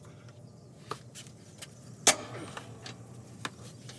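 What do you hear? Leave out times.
Scattered metallic clicks and clinks of a wrench working a leveling-jack hydraulic hose fitting loose.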